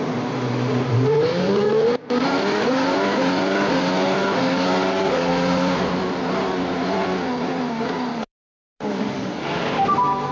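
Onboard sound of a Formula 1 car's V6 turbo-hybrid engine accelerating hard away from the race start, its pitch climbing gear after gear. The sound cuts out briefly about two seconds in and again for about half a second around eight seconds in.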